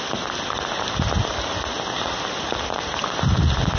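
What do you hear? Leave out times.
Monsoon rain falling steadily: an even hiss with many sharp, irregular splats of single drops close by, and a low rumble here and there.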